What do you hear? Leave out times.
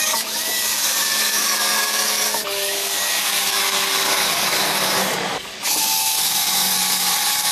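Cordless drill/driver running into a particleboard shelf.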